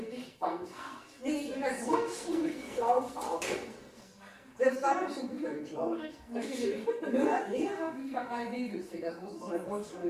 Wewelsfleth, Deutschland - ebbe & flut
gaststätte ebbe & flut, deichreihe 28, 25599 wewelsfleth